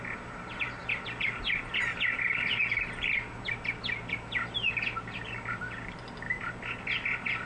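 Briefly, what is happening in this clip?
Purple martins chattering in a rapid run of short chirps, played back from a video through computer speakers.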